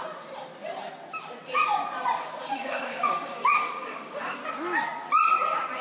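Dog yipping and whining in excitement while running an agility course: a string of short high-pitched yips, the loudest near the end.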